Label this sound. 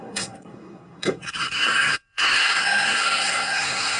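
hair trimmer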